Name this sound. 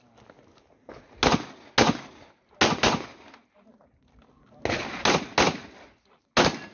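pistol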